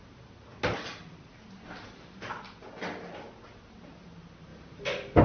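Scattered knocks and handling clatter, then a heavy thud about five seconds in, after which a machine starts a steady hum.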